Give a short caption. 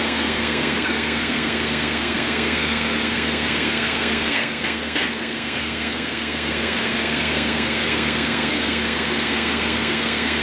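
Heavy mill machinery running.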